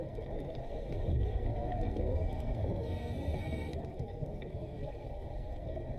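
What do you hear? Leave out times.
Underwater ambience through a camera housing: a steady muffled wash of water.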